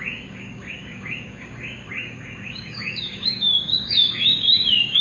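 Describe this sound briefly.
Caged Trinidad bullfinch (chestnut-bellied seed finch) singing.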